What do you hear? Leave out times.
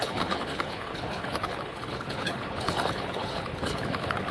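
Vehicle travelling over a rough dirt track: a steady rumble of engine, wind and road noise, with frequent knocks and rattles from the bumps.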